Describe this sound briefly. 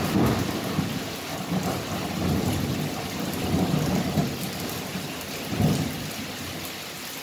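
Steady rain falling through a thunderstorm.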